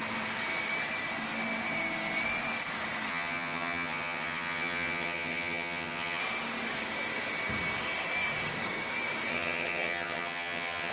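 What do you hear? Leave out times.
Bagless upright vacuum cleaner running steadily while vacuuming the floor, a dense rush of air and motor.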